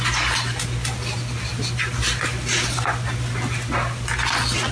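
Pages of a large hardcover picture book being turned by hand: a few short paper rustles and flicks, the loudest about four and a half seconds in, over a steady low hum.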